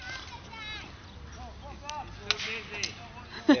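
A person laughing loudly near the end, over faint background voices and short high calls.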